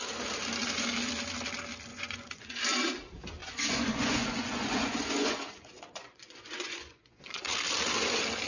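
Hard wood pellets rattling and pouring as they are scooped up and tipped into a pellet stove's hopper. The sound comes in several runs a few seconds long, and the loudest run is near the end.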